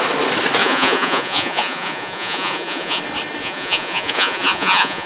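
A dog moving through deep snow: faint panting and light crunches, with a short cluster of crunches about four and a half seconds in.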